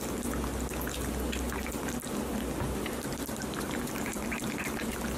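Black Mame Shiba puppy licking a paste treat from a squeeze tube: faint, irregular wet licking clicks and smacks.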